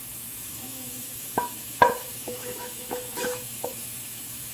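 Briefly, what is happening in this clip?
Sautéed onion, pepper and tomato being scraped out of a hot frying pan onto a plate.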